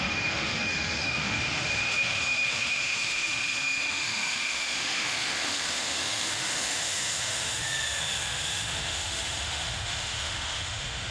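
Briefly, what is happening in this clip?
Boeing 747-400's four General Electric CF6-80C2 turbofans at takeoff power during the takeoff roll: a steady jet roar with a high whine.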